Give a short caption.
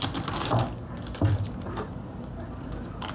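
Plastic zip-lock bags crinkling as they are handled, with light clicks and knocks of small metal fittings and a coiled hose.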